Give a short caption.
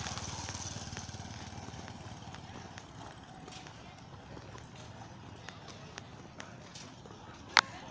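Busy street ambience.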